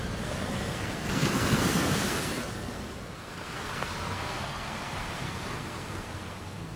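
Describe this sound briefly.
Small sea waves breaking and washing up a sandy beach.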